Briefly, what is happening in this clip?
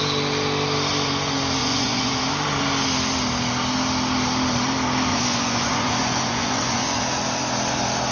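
Super Stock class turbocharged pulling tractor running flat out on a pull, its engine loud and steady.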